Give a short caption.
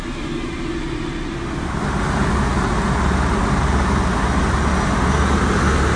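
Cabin sound of a 1968 Mercedes 280SE coupe with its straight-six engine cruising at highway speed: a steady rumble of engine, tyre and wind noise.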